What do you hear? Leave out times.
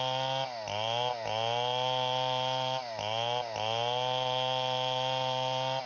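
Engine-driven saw cutting large timber, running loud and steady.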